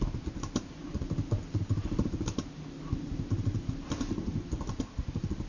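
Computer keyboard typing: a quick, irregular run of faint keystrokes as a sentence is typed, with a brief lull about halfway through.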